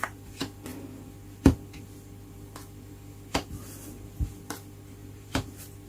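Cards dealt one at a time onto a cloth-covered table. Faint, short taps, about seven of them spaced out, the loudest a little under two seconds in.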